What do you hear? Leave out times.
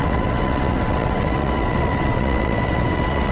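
Military helicopter heard from inside its cabin with the side door open: loud, steady rotor and engine noise with a constant high whine.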